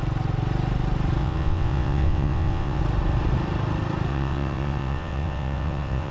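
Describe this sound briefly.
Motorbike riding at road speed: a steady engine drone under a heavy low rumble of wind and road noise.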